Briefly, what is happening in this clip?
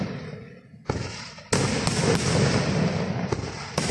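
Aerial fireworks shells bursting one after another, each bang trailing off.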